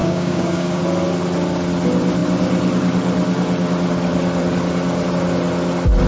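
Outboard motor of a small aluminium boat running steadily at cruising speed. A low thump near the end.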